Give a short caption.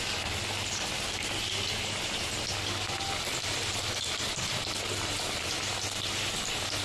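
Marinated chicken pieces deep-frying in hot oil: a steady sizzle with scattered crackles and pops.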